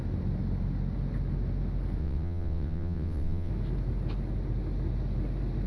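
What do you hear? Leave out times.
Motor cruiser's engine running steadily underway, a constant low hum under a rush of air and water noise.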